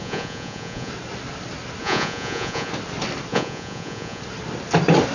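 A few faint knocks and clicks, then a quick run of louder clacks near the end.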